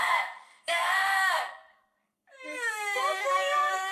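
A young girl screaming: two short, loud shrieks, a brief pause, then one long, high-pitched wail held steady from just past halfway.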